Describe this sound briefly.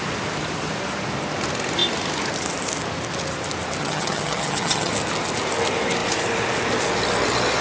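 City street ambience: steady road-traffic noise.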